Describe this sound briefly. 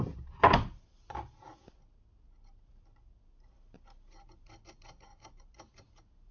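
Steel bolts, nuts and a wrench clicking and clinking against each other and a plywood board.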